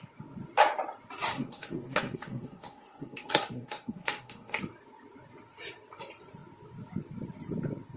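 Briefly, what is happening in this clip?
Hard plastic parts of a toy kitchen set clicking and knocking against each other as they are handled and fitted together.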